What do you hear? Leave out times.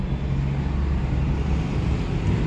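Busy road traffic with a steady rumble of passing cars, trucks and motorbikes.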